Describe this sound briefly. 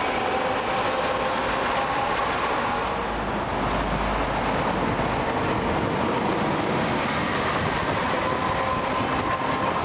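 Streetcars running along street-level tracks amid road traffic: a steady rumble of wheels and motors with faint thin tones that drift slightly in pitch.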